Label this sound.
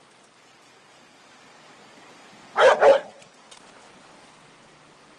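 dog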